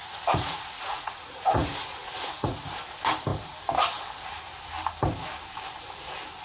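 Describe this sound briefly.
Beetroot halwa sizzling in a pan while a spatula stirs and scrapes through it.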